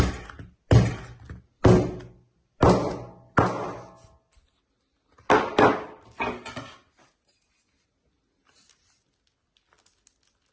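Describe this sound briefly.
Green floam (foam-bead slime) crunching and crackling as it is cut with a knife and squeezed by hand.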